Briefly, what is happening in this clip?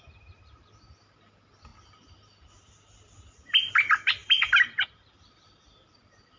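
Stripe-throated bulbul singing.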